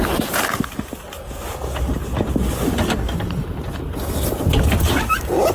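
An aluminium storm door being handled and opened, with faint footsteps and a sharp clunk about five seconds in.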